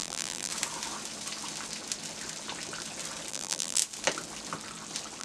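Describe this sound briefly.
Tomato sauce simmering and bubbling in a pan, with scattered pops and a stirring utensil knocking on the pan.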